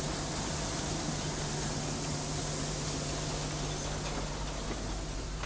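Bizon combine harvester running loud and steady, heard up close beside the machine. The low hum changes about four and a half seconds in.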